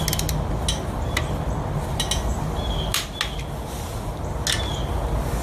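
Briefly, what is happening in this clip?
Torque wrench ratcheting as engine mount bolts are run down on a first pass to 35 foot-pounds, with several sharp metallic clicks along the way.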